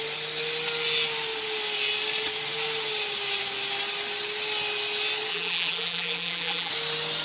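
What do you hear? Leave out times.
Electric angle grinder running against a cow's hoof, grinding down the horn of the sole.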